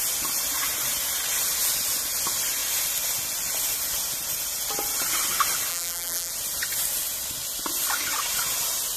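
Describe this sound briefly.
Button mushrooms sizzling in hot oil in an aluminium frying pan, with small pops and the scrape of a wooden spoon stirring.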